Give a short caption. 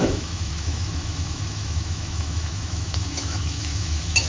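Squid, garlic and shallots sizzling in oil in a metal wok while a metal spatula stirs them, scraping and clacking against the pan, with a steady low hum underneath.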